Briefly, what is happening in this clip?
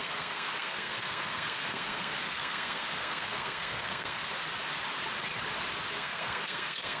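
Steady rushing of a rocky stream and small waterfall, with a few brief clicks and rustles scattered through.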